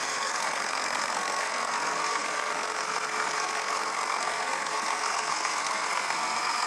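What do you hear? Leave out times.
Challenger MT655B tractor's diesel engine idling steadily.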